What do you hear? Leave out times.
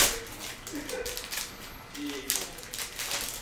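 Foil trading-card pack wrappers being torn open and crinkled.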